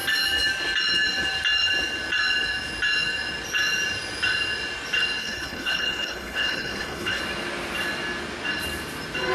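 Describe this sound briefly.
Metrolink commuter train horn sounding on the approach.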